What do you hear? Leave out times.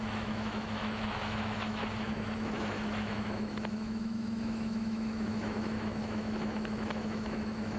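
Vintage snowmobile engine running steadily, a constant-pitch drone with a noisy mechanical rush that swells at times.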